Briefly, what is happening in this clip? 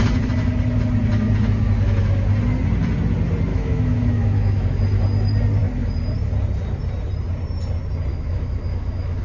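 Volvo B9TL double-decker bus's Volvo D9B 9.3-litre diesel engine running under way, heard inside the cabin, with scattered knocks and rattles from the bodywork.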